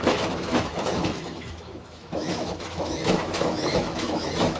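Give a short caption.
Ford Thunderbird lowrider's hydraulic suspension being worked.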